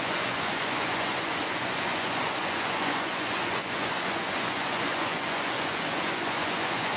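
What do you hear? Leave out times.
Small spring-fed stream waterfall pouring over rocks, a steady, unbroken rush of water.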